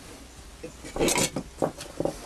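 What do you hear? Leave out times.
Wooden workpieces and hand tools knocked, slid and set down on a workbench.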